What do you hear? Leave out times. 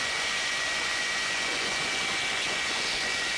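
Helicopter turbine engine running at a hover: a loud, steady rushing noise with a high, steady whine.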